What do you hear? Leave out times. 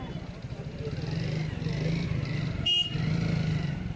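Busy street-market traffic: scooter and motorbike engines running at low speed under a murmur of crowd voices, with vehicle horns honking several times.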